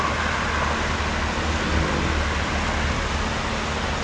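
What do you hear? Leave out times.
Steady rushing noise of flowing river water and wind on the microphone.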